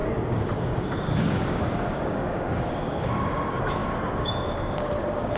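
Table tennis rally: sharp, irregular clicks of the celluloid ball off paddles and the table, with a few short high squeaks, over steady hall noise.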